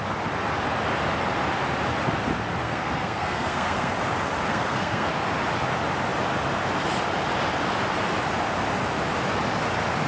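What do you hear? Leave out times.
Narrow-body twinjet airliner touching down and rolling out, a steady jet-engine rush.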